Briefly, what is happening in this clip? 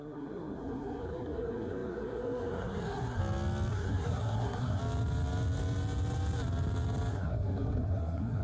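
Yamaha MT-10's crossplane inline-four engine under load while riding, its note climbing steadily.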